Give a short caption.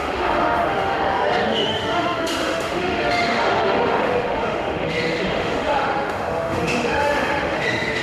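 Badminton rackets hitting a shuttlecock in rallies: sharp, irregular cracks, with thuds of players' feet on the court floor. The hits echo in a large hall over indistinct voices.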